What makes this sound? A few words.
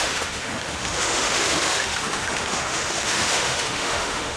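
waves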